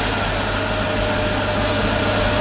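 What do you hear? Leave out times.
Tineco Pure One S12 cordless stick vacuum running, its motor whine changing with manual suction control.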